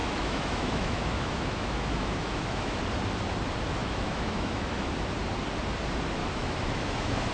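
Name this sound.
river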